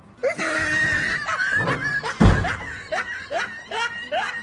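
A heavy wooden crash about two seconds in, as a wardrobe door comes loose and falls, amid a person laughing and shrieking.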